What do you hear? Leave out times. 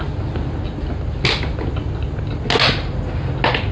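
Someone eating chocolate Milo balls: quiet chewing with a handful of sharp lip smacks.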